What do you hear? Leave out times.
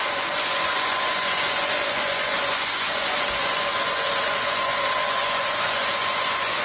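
Handheld electric paint sprayer running steadily: an even airy hiss with a steady motor whine.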